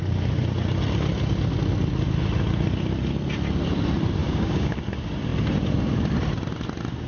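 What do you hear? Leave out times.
1927 Harley-Davidson JD's F-head V-twin running just after being started, its newly replaced intake valve working. The engine speed rises and falls.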